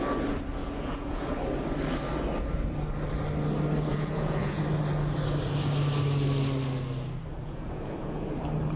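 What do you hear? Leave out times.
CASA C-295M twin-turboprop transport flying past, its two Pratt & Whitney PW127G engines and propellers giving a steady low drone that swells and fades in a slow beat.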